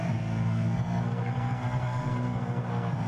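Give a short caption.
Sportbike engine heard from the rider's seat, accelerating hard through the gears.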